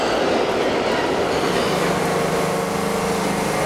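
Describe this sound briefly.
New York City Subway train noise in a station: a dense rumble and clatter of a train running on the rails.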